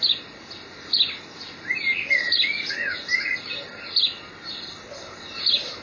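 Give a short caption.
Small garden birds calling and singing.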